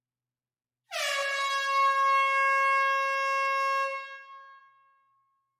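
A single air horn blast in an enclosed hall, starting about a second in. It dips briefly in pitch at the start, holds one steady loud tone for about three seconds, then dies away in the hall's echo.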